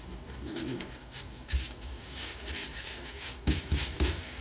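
Fingers rubbing dried masking fluid off watercolour paper: a run of quick, scratchy rubbing strokes, with a few sharper knocks, the loudest near the end.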